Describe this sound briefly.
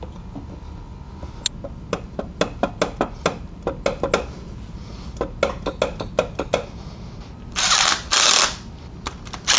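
Metal tools and bolts clinking as the supercharger is fitted to the engine.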